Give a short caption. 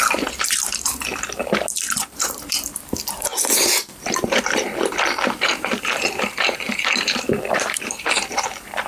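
Close-miked chewing and wet mouth sounds of a person eating rice and Spam kimchi-jjim (braised kimchi stew), a dense uneven run of small clicks.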